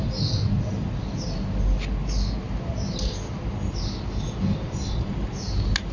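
A small bird chirping over and over: short, high, falling chirps about two a second, over a low rumble, with a sharp click about two seconds in and another near the end.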